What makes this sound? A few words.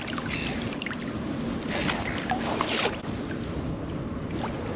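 fish splashing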